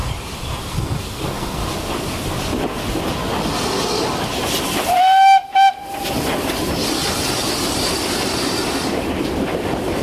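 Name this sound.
steam train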